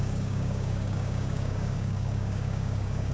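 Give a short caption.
Small tiller-steered outboard motor running steadily under way on a duck boat.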